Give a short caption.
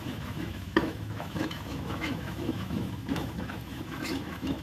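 Ground spices and garlic paste frying in hot mustard oil in a kadhai, a steady sizzle, while a metal spatula stirs and scrapes across the pan. There are several sharp taps where the spatula knocks the pan.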